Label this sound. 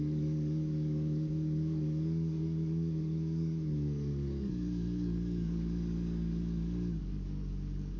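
motorcycle engine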